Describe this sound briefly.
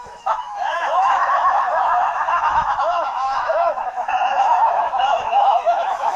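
Several men laughing and chuckling together, many overlapping laughs without a break.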